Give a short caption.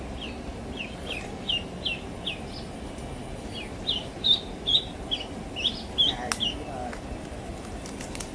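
A duckling tethered as live bait on a fishing line, peeping.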